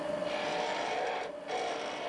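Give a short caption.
Skew chisel cutting a spinning wooden cylinder on a wood lathe.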